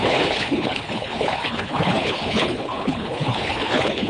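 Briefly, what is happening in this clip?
Water splashing and churning as long poles are pulled through it like oars beside a log raft, a steady wash of splashes.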